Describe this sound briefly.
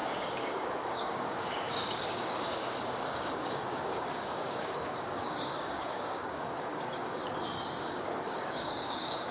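Small garden birds chirping in quick, short, high calls over a steady background hiss.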